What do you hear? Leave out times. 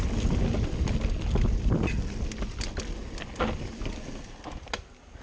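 Mountain bike riding fast down a dirt trail: tyres rumbling over the ground and wind buffeting the microphone, with frequent sharp clicks and rattles from the bike over bumps.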